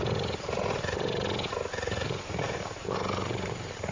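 Cheetah purring as it is stroked: a throbbing purr in long stretches, one for each breath in and out, four in all.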